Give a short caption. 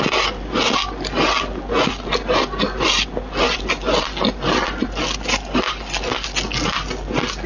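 Freezer frost crunching close to a clip-on microphone: a dense run of short, crisp crunches as it is chewed, broken by several longer, louder scrunches as the frost is dug out and packed in a gloved hand.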